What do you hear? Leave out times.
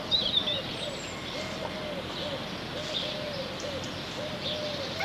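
Birds calling in the countryside.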